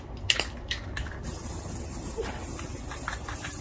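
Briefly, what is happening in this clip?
An aerosol can of dark gray spray paint.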